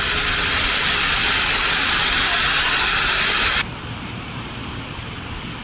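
Water jets of a plaza fountain spraying and splashing onto the basin: a steady, bright hiss of falling water that grows slightly louder, then cuts off suddenly about three and a half seconds in, leaving quieter background noise.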